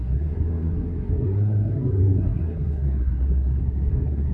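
Car on the move: a steady low rumble of engine and road noise, with the engine note wavering slightly about two seconds in.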